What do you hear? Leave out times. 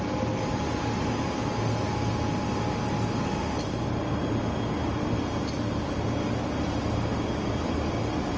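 Steady hum and drone of a steel rebar rolling mill's running machinery.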